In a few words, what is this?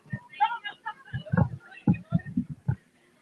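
voices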